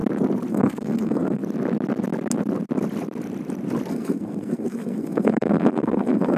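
Strong wind buffeting the microphone, heard as a steady, gusty rushing noise.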